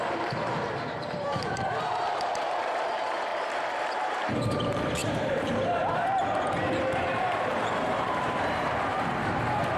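Game sound from a basketball arena: a ball being dribbled on the court under the hubbub of the crowd and voices. About four and a half seconds in it changes suddenly to a fuller, louder crowd sound.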